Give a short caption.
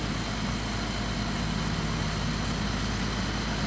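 Zmaj 142 combine harvester's diesel engine cold-starting after five months standing.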